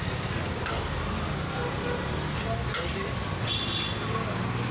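Steel ladle scooping and scraping biryani rice in a large aluminium pot, with two sharp metal clinks about one and three seconds in, over a steady low rumble of street traffic.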